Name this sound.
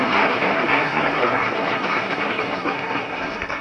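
applause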